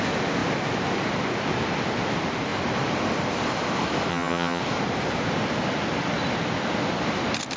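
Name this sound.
ocean waves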